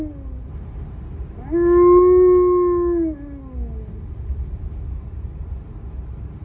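Alaskan Malamute howling: a long, steady howl ends with a downward slide just after the start, and a second howl about one and a half seconds in holds for about a second and a half before sliding down. A low road rumble from the moving vehicle runs underneath, alone in the last few seconds.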